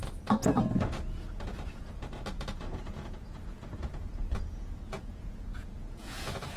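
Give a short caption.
Hands rubbing flour across a plastic cutting board and handling bread dough.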